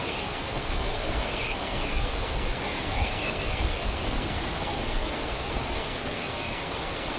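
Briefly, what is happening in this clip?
Steady rushing of a waterfall, with short high chirps now and then.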